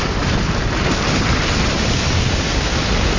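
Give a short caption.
Wind rushing over the microphone of a camera on a moving car, over a steady low rumble from the car driving along the road.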